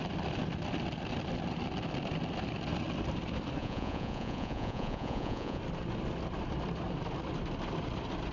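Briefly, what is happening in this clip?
Ryko SoftGloss Maxx soft-touch car wash machine working over the car, heard from inside the cabin: a loud, steady rush of water spray and machine rumble.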